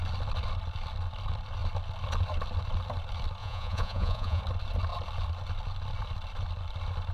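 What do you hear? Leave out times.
Continuous wind rumble on the microphone, with scattered rattles and knocks from a mountain bike being ridden over rough trail.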